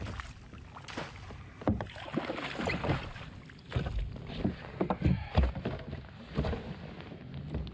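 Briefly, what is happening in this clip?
Water splashing and sloshing as a tautog is scooped up in a landing net and hauled aboard a kayak, with many irregular knocks and rattles of the net and gear against the hull.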